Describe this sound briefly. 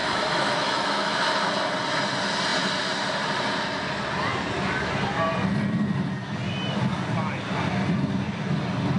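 Busy outdoor crowd ambience.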